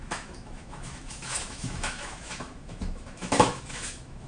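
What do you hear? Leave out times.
Handling noise from opening a sealed cardboard box of hockey trading cards, with irregular crackling and rustling of cardboard and pack wrappers.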